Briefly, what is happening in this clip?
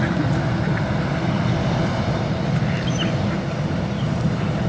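Mallard ducks quacking on and off, over a steady low rumble.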